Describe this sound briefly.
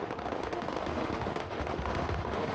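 Fireworks display: a dense, unbroken barrage of rapid crackling and bangs with no pause.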